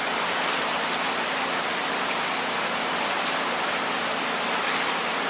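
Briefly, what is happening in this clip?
Steady rush of a shallow river running over stones, with a few brief splashes from someone wading through the water.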